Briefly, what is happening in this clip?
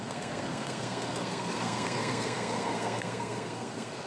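A necklace pendant tapping against a phone held to the chest.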